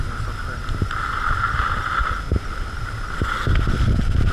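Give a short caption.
Wind buffeting a skier's camera microphone during a downhill run, a low uneven rumble, with the steady hiss of skis sliding on packed snow that swells and fades as the skier turns.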